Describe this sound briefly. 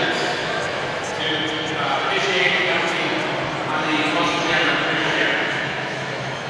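Indistinct chatter of many voices in a large hall, quieter and more distant than close speech.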